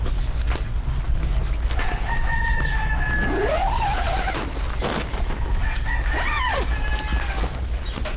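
A rooster crowing twice: a long crow starting about one and a half seconds in and a shorter one about five and a half seconds in. There is a sharp click between them.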